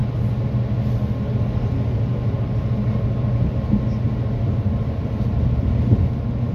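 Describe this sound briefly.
EXO commuter train running along the track, heard from inside a passenger coach: a steady rumble of wheels on rail with a low hum.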